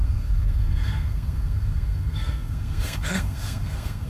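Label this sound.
rumble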